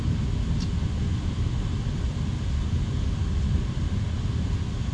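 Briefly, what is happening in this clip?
Steady low rumble of wind buffeting the camera's microphone, wavering in strength with no distinct events.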